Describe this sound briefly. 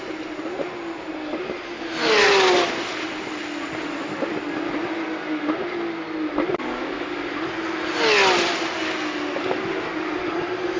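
Porsche 911 GT3 Cup (type 992) race cars, with 4.0-litre flat-six engines, passing at speed one after another, about a dozen times. Each pass rises sharply and drops in pitch.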